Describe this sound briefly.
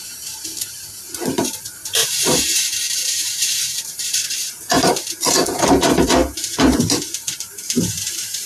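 Gas stove burner flame hissing steadily while a naan is toasted over it.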